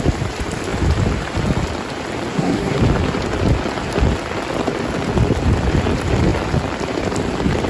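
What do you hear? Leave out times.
Heavy rain pouring steadily onto the street and surrounding surfaces, a dense even hiss of falling water.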